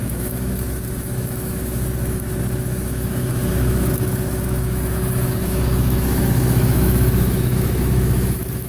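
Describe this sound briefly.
Shielded metal arc (stick) welding on an 8-inch schedule 40 steel pipe in the 5G position, with a 3.2 mm electrode on DC electrode positive.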